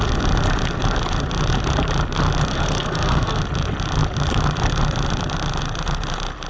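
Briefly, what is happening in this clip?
Bicycle jolting along a rough dirt track: steady rattling and tyre noise with frequent knocks over the bumps.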